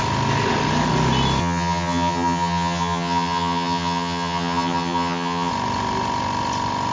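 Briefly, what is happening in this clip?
Compressed-air spray gun spraying clear coat onto a bike frame.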